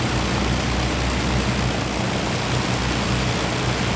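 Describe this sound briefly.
Avro Lancaster bomber's four Rolls-Royce Merlin V12 piston engines running at low power with propellers turning as it taxis past.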